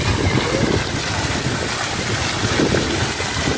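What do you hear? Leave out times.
Small splash-pad fountain jets splashing in a shallow pool, steady, with wind gusting on the microphone.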